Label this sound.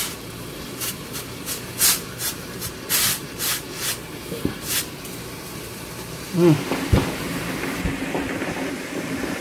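cloth wiping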